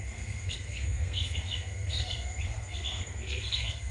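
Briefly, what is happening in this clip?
Dense, continuous high-pitched chirping, many short chirps overlapping without a pause, over a steady low hum.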